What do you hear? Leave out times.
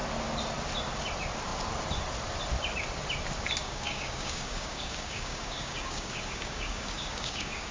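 Small birds chirping in short, high, repeated notes, over a low steady background rumble.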